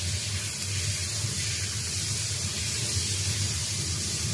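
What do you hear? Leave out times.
Minced pork hitting hot oil in a wok.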